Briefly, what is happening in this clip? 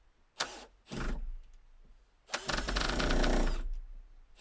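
Cordless drill driving screws into cedar fence boards: several short trigger bursts.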